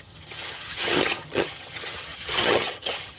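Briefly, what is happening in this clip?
Hands pressing, kneading and poking slime, making a dense run of irregular crackles and sticky popping sounds.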